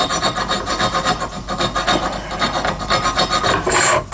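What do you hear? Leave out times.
Hand file rasping on a nickel silver knife crossguard.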